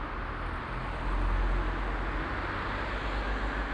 heiligenhaus, hauptstrasse, traffic
verkehrsgeräusche an der hauptstrasse, mittags
project: :resonanzen - neanderland - soundmap nrw: social ambiences/ listen to the people - in & outdoor nearfield recordings, listen to the people